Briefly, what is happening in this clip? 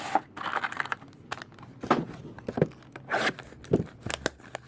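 Foil-wrapped trading card packs crinkling as they are handled and stacked, with cardboard card boxes being moved, giving irregular rustling and scattered taps and knocks.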